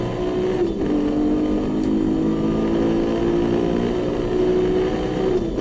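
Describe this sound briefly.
Naturally aspirated 2.7-litre BMW M20 straight-six in an E21 race car, heard from inside the cabin, pulling hard under full throttle.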